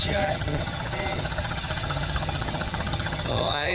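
An engine running steadily with a low, even rumble. A man's voice comes in briefly at the start and again near the end.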